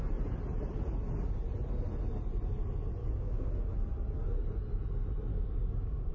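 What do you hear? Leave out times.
Deep, steady rumble of a stormy ambient intro soundscape over a large arena sound system, with a faint wavering tone riding above it.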